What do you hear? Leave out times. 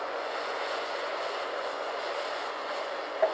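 Komatsu PC340LC hydraulic excavator's diesel engine working steadily under load while it digs broken concrete, with sharp clanks and knocks of concrete rubble against the bucket at intervals.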